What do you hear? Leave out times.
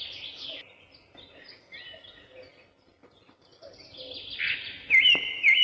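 Wild birds singing and calling, many short chirps and trills.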